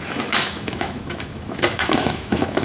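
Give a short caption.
A large sheet of kami origami paper rustling and crackling as hands fold and shape it.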